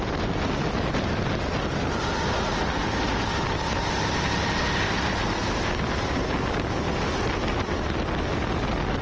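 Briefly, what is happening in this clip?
Kart engine running steadily at track speed, with wind buffeting the microphone.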